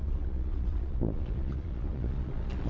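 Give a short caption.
Steady wind rumble on the microphone aboard a small fishing boat at sea.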